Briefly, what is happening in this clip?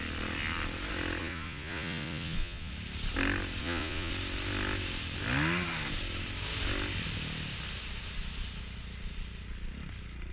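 Motocross bike engine racing around a dirt track, its pitch rising and falling again and again as the rider opens and closes the throttle through the corners and straights, heard from the rider's helmet camera.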